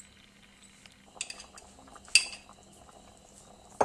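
Metal kitchen utensils clinking a few times: a light clink about one and a half seconds in, a bright ringing clink a second later, and a heavier knock near the end. Under them is the faint bubbling of a simmering curry.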